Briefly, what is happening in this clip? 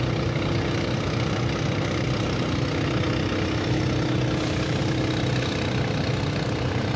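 Steady low drone of a cargo ship's diesel engine running while the vessel maneuvers to dock.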